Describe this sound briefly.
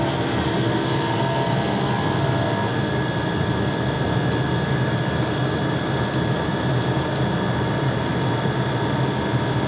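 CNC milling machine cutting a solid steel part under flood coolant: a loud, steady machining sound with several held whining tones over a spraying hiss.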